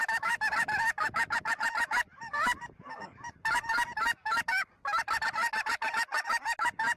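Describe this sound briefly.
A large flock of geese calling in flight, many high honks overlapping into a dense clamour.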